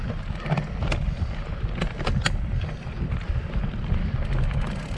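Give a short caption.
Wind rumbling steadily on the microphone while a cross-country mountain bike rides over rough trail, with many scattered clicks and rattles from the bike and the ground.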